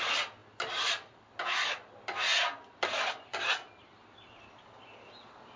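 Griddle scraper rasping across the steel cooktop of a Blackstone 36 griddle in six short strokes, scraping off cooked-on bits. The strokes stop about three and a half seconds in.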